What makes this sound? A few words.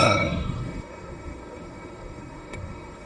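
pouring water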